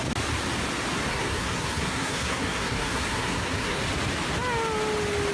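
Steady rush of a tall waterfall pouring straight into churning sea surf. Near the end a person's voice gives one long held call that sinks slightly in pitch.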